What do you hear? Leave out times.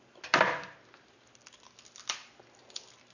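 Snow crab legs being broken apart and cleaned by hand over a bowl in a sink: irregular sharp cracks, clicks and knocks of shell.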